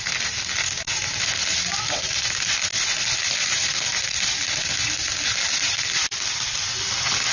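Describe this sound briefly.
Chopped onion, carrots and cabbage sizzling in hot oil in a ceramic-coated frying pan as a spatula stirs them, with light scrapes and taps of the spatula on the pan.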